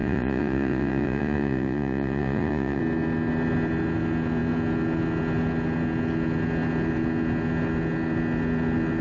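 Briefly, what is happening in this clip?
Airbus A320-232 cabin noise during the climb after takeoff, heard at a window seat beside the wing: the IAE V2500 turbofan's steady drone with several steady humming tones, some low and a high pair, holding an even level throughout.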